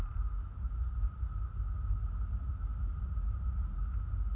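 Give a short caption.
Motorboat under way.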